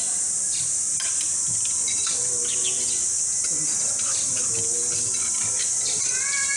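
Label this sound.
throwing knife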